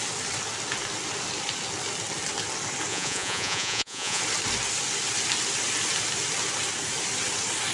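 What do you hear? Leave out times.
Tempe and chilies sizzling in a wok with a splash of water and sauce, stirred with a spatula: a steady hiss of frying and bubbling.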